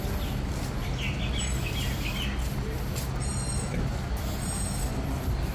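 Street ambience: a steady rumble of road traffic, with high chirps of birds over it and a single sharp knock about four seconds in.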